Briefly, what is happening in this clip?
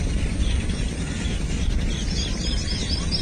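Outdoor ambience: a steady low rumble of background noise with small birds chirping.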